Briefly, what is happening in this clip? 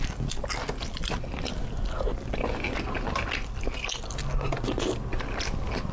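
Close-miked eating of cat's eye sea snails: many small irregular clicks and crunches from the shells being handled and the meat being bitten and chewed, with a few louder wet mouth sounds now and then.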